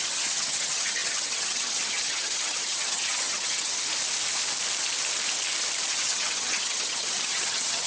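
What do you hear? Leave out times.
Water of a public fountain spraying from its central column and splashing down onto the pool in its basin: a steady, dense hiss of falling droplets.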